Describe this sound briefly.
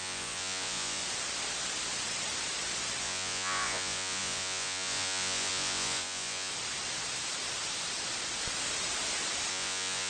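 Steady hiss of radio static with a faint low hum underneath, the noisy audio of the balloon's received amateur-television downlink.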